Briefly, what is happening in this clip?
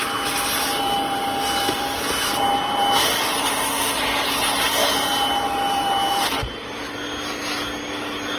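Vacuum cleaner running with a steady high motor whine, its crevice nozzle sucking crumbs off car floor carpet.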